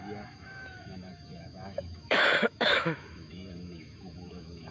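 Two loud coughs in quick succession about two and a half seconds in, the second shorter, close to the microphone.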